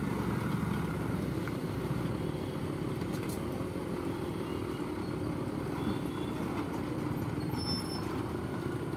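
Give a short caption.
Road traffic over a railway crossing: motorcycle and truck engines running.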